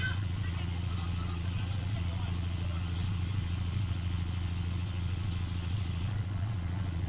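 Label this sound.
engine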